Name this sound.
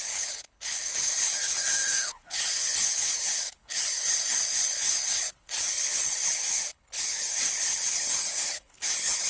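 coucal chick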